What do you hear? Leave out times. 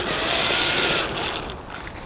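Electric motor and geared drivetrain of an Exceed RC Maxstone 1/5-scale rock crawler whining as it drives, the pitch dipping and shifting with the throttle. It grows louder as it comes closer.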